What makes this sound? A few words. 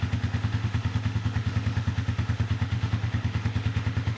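ATV engine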